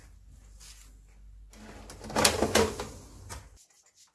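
Nested plastic basins being handled in a pull-out kitchen drawer, with a couple of loud knocks about two and a half seconds in; the sound stops abruptly near the end.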